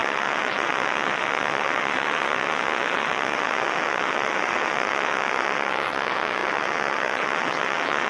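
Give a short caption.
Whitewater rapids pouring over rock ledges: a steady, unbroken rush of water.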